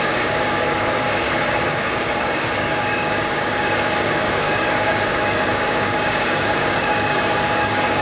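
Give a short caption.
Belt-driven wood lathe running with a steady mechanical whine while a hand-held tool rubs against the spinning wooden table leg, with a few short bursts of higher hiss.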